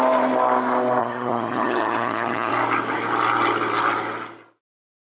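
Propeller engine of a Pitts aerobatic biplane in flight, a steady drone that fades out about four seconds in.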